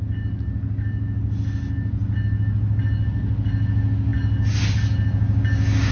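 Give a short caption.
An approaching BNSF EMD SD70ACe diesel locomotive with a coal train, its engine rumble steadily growing louder as it nears.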